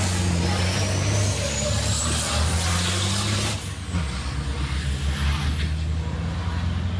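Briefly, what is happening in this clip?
Turbo-diesel race trucks passing through a corner.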